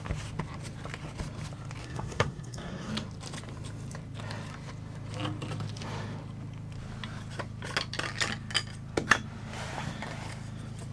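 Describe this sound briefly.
Hand work on a pipe outlet and plastic compression fitting: irregular clicks, taps and small metal clinks with some rustling of paper or cloth.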